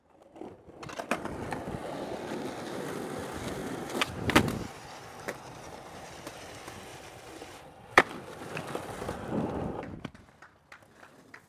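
Skateboard rolling, with a couple of sharp clacks of the board about four and a half seconds in and a single loud crack of the board about eight seconds in. The rolling stops near the end.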